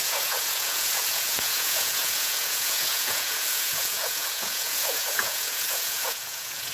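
Chopped tomatoes and green chillies sizzling in hot oil with fried onions, ginger and garlic, stirred and scraped with a spatula around a frying pan. The sizzle is loud and steady, then eases a little near the end.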